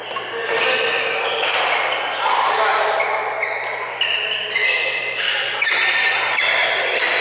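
Badminton rally: sharp racket-on-shuttlecock hits, the two loudest about five and a half and six seconds in, over indistinct voices echoing in a large sports hall.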